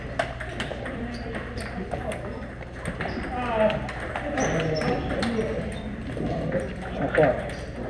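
Table tennis balls being hit back and forth: irregular sharp clicks of the ball off paddles and tables, from several tables at once, over a background of people's voices.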